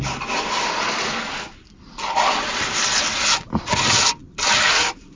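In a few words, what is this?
trowel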